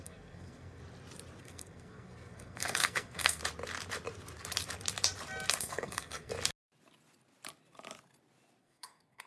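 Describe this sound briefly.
Sticky slime being stretched.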